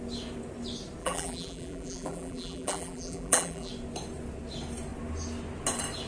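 A spoon clinking against a glass mixing bowl as the flour mixture is scraped out, about four sharp clinks with the loudest a little past two and a half seconds in. Faint bird chirps repeat throughout over a low steady hum.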